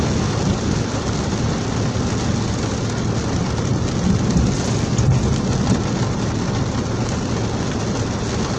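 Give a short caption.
Heavy rain falling on a car's windscreen and body, heard from inside the cabin, over a steady low engine hum.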